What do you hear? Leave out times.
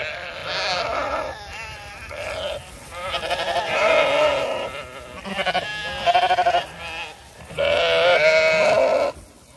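A flock of Zwartbles sheep bleating, one call after another with short gaps and several voices overlapping, each bleat wavering in pitch. The sheep are crowding round the shepherd, calling for their feed.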